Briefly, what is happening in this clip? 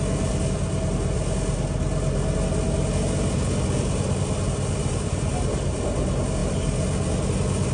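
Cabin noise of a Scania Citywide LFA articulated city bus under way: a steady low engine drone and road rumble with a faint steady whine.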